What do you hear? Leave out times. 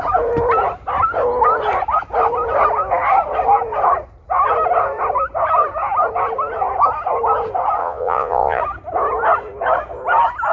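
A pack of Basset Fauve de Bretagne hounds baying almost without pause as they work through bramble cover, several voices overlapping.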